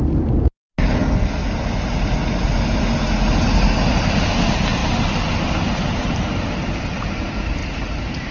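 After a brief cut to silence, a car running along a wet, slushy street: steady engine and tyre noise that slowly fades toward the end.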